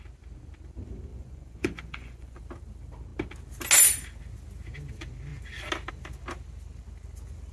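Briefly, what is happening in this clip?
Scattered light clicks and taps of a razor blade cutting and handling a USB cable's plastic jacket on a desk.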